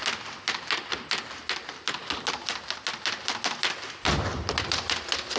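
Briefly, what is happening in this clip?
Rapid, rhythmic clacking and stomping on a wooden stage floor from a boleadoras routine.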